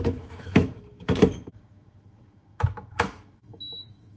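Metal inner pot set down into an electric multi-cooker with scraping clunks, then two sharp clicks as the lid is shut, and one short high beep from a control-panel button pressed to start the rice cooking.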